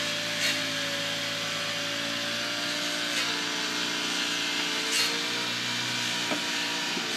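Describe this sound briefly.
Electric reach truck's hydraulic pump motor running with a steady whine as the reach carriage retracts, drawing the battery back into the truck body.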